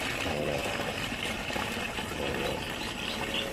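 Water pouring steadily from a plastic jug into the open tank of a metal knapsack sprayer, splashing into the water already inside as the sprayer is filled for mixing herbicide.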